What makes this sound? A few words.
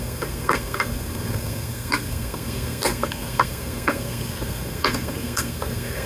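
screwdriver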